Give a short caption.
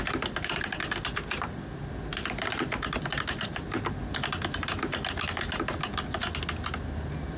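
Typing on a mechanical keyboard with lubed Gateron Black Ink linear switches in a KBDFans acrylic 5-degree case, with a PC plate and Hydro DSA keycaps.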